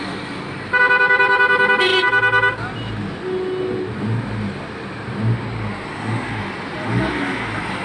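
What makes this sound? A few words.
car horn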